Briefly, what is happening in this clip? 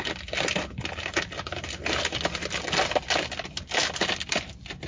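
Plastic snack-bar wrapper crinkling and tearing as it is pulled open by hand, in a run of irregular crackles.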